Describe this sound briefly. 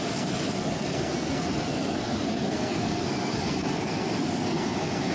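Steady rush of a shallow, rocky river flowing.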